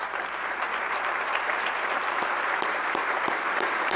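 Audience applause that swells steadily, joined from about two and a half seconds in by loud, sharp hand claps close to the microphone, about three a second, from the man at the lectern clapping along.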